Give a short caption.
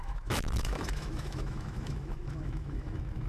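Car cabin with steady low engine and road rumble.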